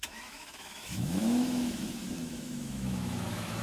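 Car engine starting: a click, a short low rumble, then about a second in the engine catches and revs up, holding a steady fast run afterward.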